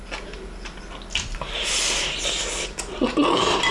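Close-miked chewing and mouth clicks of people eating braised beef ribs, with a breathy hiss about one and a half seconds in and a louder burst of mouth noise near the end as a piece of meat is bitten into.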